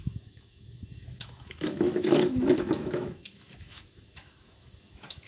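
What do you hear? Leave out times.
A person eating boiled buffalo skin: soft chewing with scattered light clicks of chopsticks against dishes.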